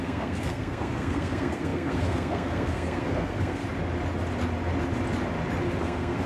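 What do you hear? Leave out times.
A long freight train of coal wagons running past, its wheels clattering rhythmically over the rail joints.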